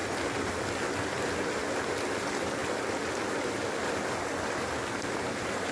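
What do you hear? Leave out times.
Steady rushing and splashing of a pond aerator spraying water.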